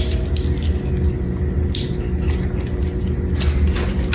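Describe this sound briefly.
Boiled crawfish being cracked and peeled by gloved hands: an uneven scatter of sharp shell cracks and snaps, mixed with close-up chewing and mouth sounds.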